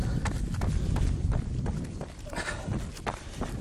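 Running footsteps on a packed-dirt trail, a quick series of footfalls over a low rumble on the microphone.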